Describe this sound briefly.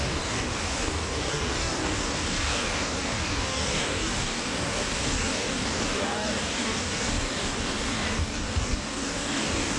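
Small forest waterfall pouring into a pool and river: a loud, steady rush of falling water.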